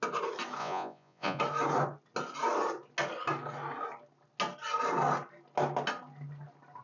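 Metal spoon scraping and knocking against a metal kadai while stirring thick tomato masala: about six scraping strokes with short pauses, several starting with a sharp clink.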